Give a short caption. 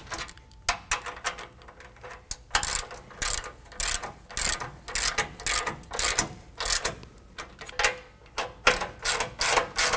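Socket ratchet tightening bracket bolt nuts: short runs of ratchet-pawl clicking, one after another, each on a return stroke of the handle.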